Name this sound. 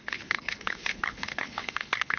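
spray can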